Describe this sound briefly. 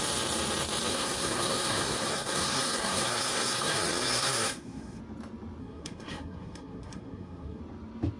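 Electric arc welding with a small HZXVOGEN welder running on 110 volts.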